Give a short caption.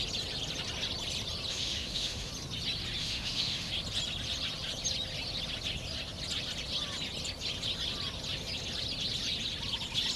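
A dense, steady chorus of small birds chirping, with a few faint whistled notes mixed in.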